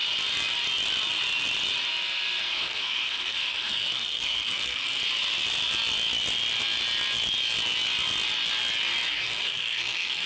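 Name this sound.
table saw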